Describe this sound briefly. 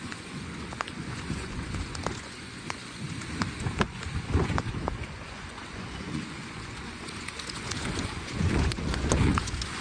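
Storm wind and rain.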